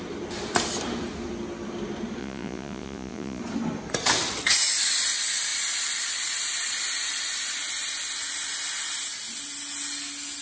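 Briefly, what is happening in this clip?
CNC plasma cutting table: a low machine hum with a few clicks.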